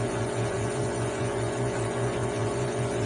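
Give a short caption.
Steady hum of running lab machinery, a small motor or pump.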